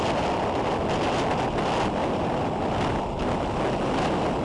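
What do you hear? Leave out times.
Loud, steady wind rush on the microphone of a camera mounted on a moving motorcycle at road speed. Under it the motorcycle's engine runs at a steady pitch that drifts up slowly.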